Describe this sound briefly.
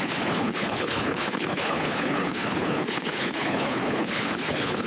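Large professional fireworks display: a dense, unbroken barrage of aerial shell bursts and crackling, at an even loudness with no pauses.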